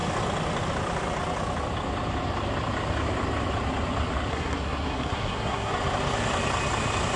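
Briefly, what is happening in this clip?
Detroit DD13 inline-six diesel engine of a 2012 Freightliner Cascadia idling steadily, heard close up in the open engine bay.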